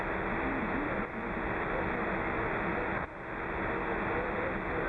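Radio transceiver's speaker receiving on the 27 MHz band: a steady rush of static with a weak, barely intelligible voice from the distant station buried in it. The noise dips briefly twice.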